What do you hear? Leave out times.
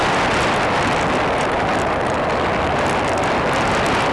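Loud, steady rush of wind and propeller noise picked up by a camera riding on an airplane in flight.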